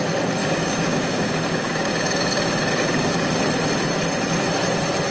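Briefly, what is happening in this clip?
Clausing 6930 metal lathe running under a variable-frequency drive, its chuck spinning at speed with a steady mechanical rattle. The noise shows a little vibration, not too bad for a lathe that is not yet levelled.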